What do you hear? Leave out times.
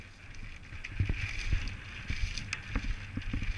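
Specialized Stumpjumper mountain bike rolling over a loose gravel trail: tyres crunching over stones with a low rumble, and many sharp knocks and rattles from the bike over the bumps, busiest in two rough stretches.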